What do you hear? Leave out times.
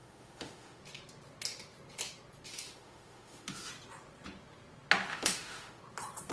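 Scattered clicks and light metallic clinks of food prep: a kitchen knife chopping sausage on a thin cutting board, and a spoon clinking against a small stainless bowl.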